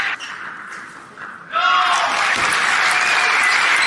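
Arena crowd applauding and cheering a won point. The clapping dies away at first, then swells sharply about two seconds in with a shout and holds steady.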